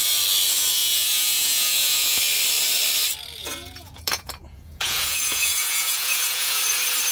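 Angle grinder running against the rusty end of an exhaust pipe, cleaning the metal up for welding. It stops for about a second and a half midway, then runs again.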